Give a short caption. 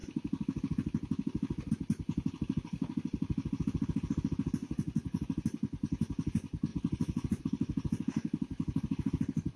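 Small motorcycle-type engine of a motorized cargo cart running at idle with a fast, steady putter.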